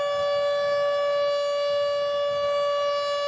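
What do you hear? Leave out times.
HOR Siro-Drone outdoor warning siren sounding a steady tone.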